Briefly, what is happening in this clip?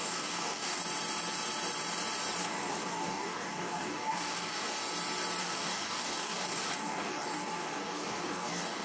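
Skin-resurfacing laser machine running with a steady hum.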